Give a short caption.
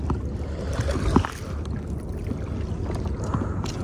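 Water sloshing and lapping.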